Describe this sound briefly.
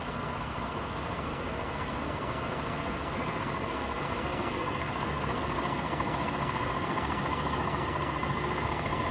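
Oil-well pumpjack machinery running: a steady mechanical drone with a faint whine in it, slowly fading up from faint to loud.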